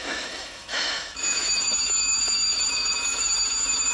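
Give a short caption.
Early-style telephone bell ringing.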